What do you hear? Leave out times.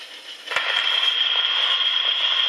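Surface crackle and hiss of a Silvertone 78 record as the Sonora Trovatore phonograph's needle runs in the lead-in groove.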